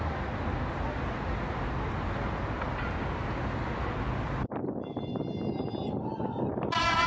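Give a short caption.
City street sound: traffic running steadily.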